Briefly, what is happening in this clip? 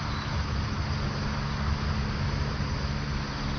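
A steady low mechanical hum, like a distant motor, over an even hiss. There are no separate knocks or calls.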